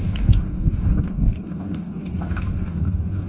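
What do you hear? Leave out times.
Hands unhooking a small bass: a scatter of small clicks and rustles from the hook and fish being handled, over a steady low hum.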